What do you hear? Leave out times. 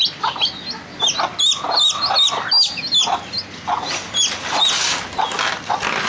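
Domestic hens clucking in quick, repeated short calls, with chicks peeping high above them.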